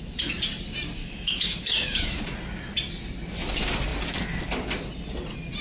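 Caged grey Java sparrows giving short chirps and clicks, with a quick run of chirps about two seconds in and a flutter of wings around four seconds in.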